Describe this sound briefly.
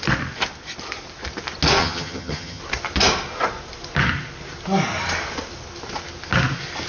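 Basketball being dribbled on a plastic-tile sport court: a run of sharp, irregularly spaced bounces.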